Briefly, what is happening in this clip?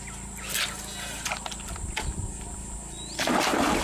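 A toman (giant snakehead) striking a topwater lure.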